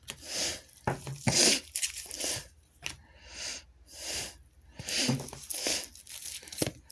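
A woman sniffling and snuffling through a congested nose from allergies, a run of short noisy breaths coming roughly every half second to second.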